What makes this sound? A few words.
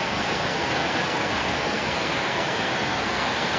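ocean surf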